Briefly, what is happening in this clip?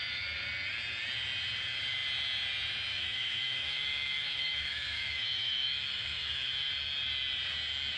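Electric rotary polisher (DeWalt) spinning an 8-inch Turbobuff foam compound pad while buffing compound on a painted panel: a steady, loud, high motor whine.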